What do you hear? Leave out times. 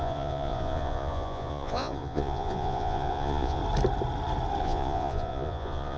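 Small motorbike engine running at low speed, its pitch drifting slowly with the throttle, over wind rumble on the microphone.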